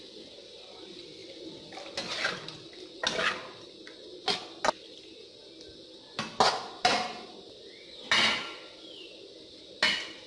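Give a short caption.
A metal spoon knocking and scraping against an aluminium wok while pork and ginger are stirred: about ten separate clinks and scrapes, unevenly spaced.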